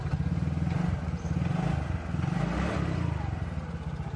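Yamaha Mio GT scooter's single-cylinder four-stroke engine running steadily, with an even, rapid firing beat.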